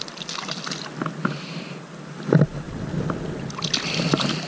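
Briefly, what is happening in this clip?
A small trout splashing at the water's surface while being played in on a fly rod and lifted out by hand. Irregular rumbling knocks from wind and handling noise on the head-mounted camera's microphone run through it.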